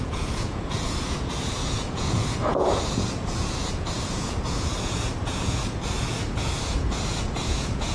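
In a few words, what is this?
spray paint can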